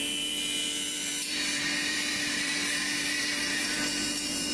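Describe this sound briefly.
Promax Falcon CNC machining centre's spindle driving a disc cutter through an aluminium profile to cut a 45-degree notch: a steady whine under a harsh cutting hiss that changes in strength as the cutter moves through the metal.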